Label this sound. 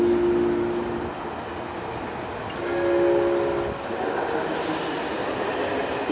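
train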